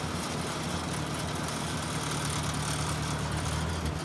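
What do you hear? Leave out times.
Old Ford Workmaster 641 tractor's four-cylinder engine running steadily while the tractor is driven in gear, with a few light knocks along the way.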